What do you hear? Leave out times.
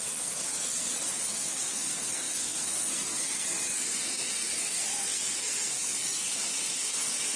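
Waterfall pouring and splashing onto rock: a steady rushing hiss, heavy in the high end, that holds an even level throughout.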